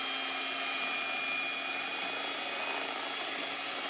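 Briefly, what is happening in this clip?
Electric hand mixer running steadily, its wire beaters churning through cream cheese filling in a stainless steel bowl. The motor's whine shifts a little in pitch a few times as the load changes.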